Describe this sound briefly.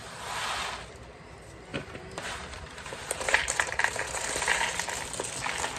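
Dry peanuts and peanut shells crackling and rattling as they are handled on a woven winnowing tray: a busy run of small irregular clicks and rustles, with a few sharper, louder clicks late on.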